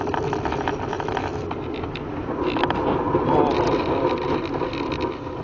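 Car driving on a snowy, slushy road, heard from inside the cabin: steady road and tyre noise with the engine underneath, dotted with scattered clicks and crackles.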